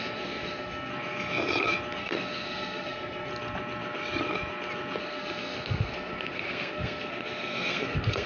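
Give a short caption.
Handling and drinking from a plastic cup of tea with tapioca pearls: scattered short clicks, taps and sips.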